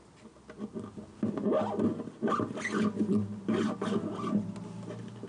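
A wound nylon D string on a classical guitar being pulled through the bridge hole and handled, in short scratching and rubbing strokes, with faint ringing tones from the strings.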